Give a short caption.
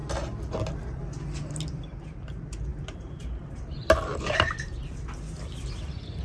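A metal ladle and serving spoon clinking against a glazed clay pot and ceramic plates as stew is served.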